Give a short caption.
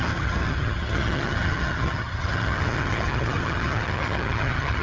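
Whitewater rapid heard from a kayak running through it: loud, steady rushing water with waves washing over the boat, and low buffeting on the microphone.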